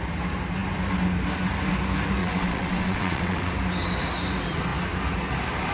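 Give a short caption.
Team of draft horses pulling a horse-pull dynamometer truck across a dirt arena: a steady mechanical rumble from the dragged truck.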